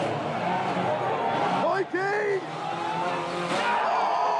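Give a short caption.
Banger-racing cars running on the track, with engines revving and tyres squealing, mixed with the voices of spectators close to the microphone.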